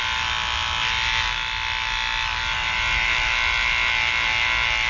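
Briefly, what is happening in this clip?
Small cordless electric pet clipper switching on and running with a steady high-pitched buzz as it trims the fur between a dachshund's paw pads.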